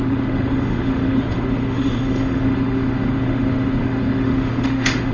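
Steady low room hum, with one light clink of porcelain teaware near the end.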